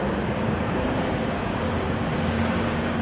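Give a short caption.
Steady drone of a Volvo EC300 crawler excavator's diesel engine working at a distance, set in a constant background hiss.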